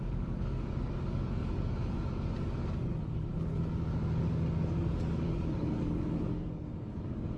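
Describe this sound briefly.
Diesel engine of a Western Star 4900SF heavy-haul truck running steadily as it pulls a loaded trailer down the road, with tyre and road noise.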